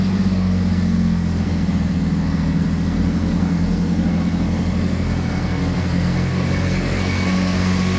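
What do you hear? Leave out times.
Two-car Class 158 diesel multiple unit moving along the platform under power, its underfloor diesel engines running with a steady, loud low drone.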